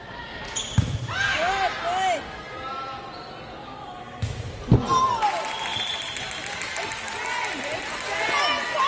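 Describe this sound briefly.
Volleyball rally on a hardwood gym court.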